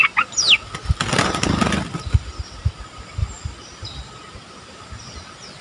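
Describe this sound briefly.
Bulbuls calling in quick chattering runs of short, sharply rising and falling notes.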